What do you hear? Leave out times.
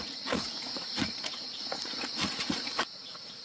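Steady high-pitched insect chorus, with scattered light knocks, clicks and rustles of wooden stakes and vine being handled and tied.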